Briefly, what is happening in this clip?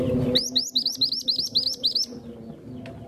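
A caged minivet singing two fast runs of high, rising chirps.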